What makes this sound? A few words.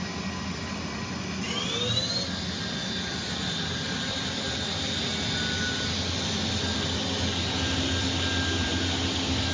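machining center spindle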